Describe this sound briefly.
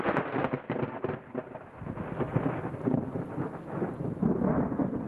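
Thunder from a close lightning strike.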